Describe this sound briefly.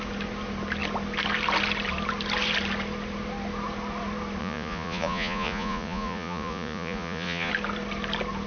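Water splashing at the surface in short bursts as sharks and fish strike at food.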